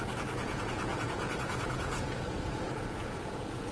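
Fine diamond needle file scraping back and forth along the mold line of a pewter miniature, quick even strokes, several a second. The strokes ease off after about two seconds.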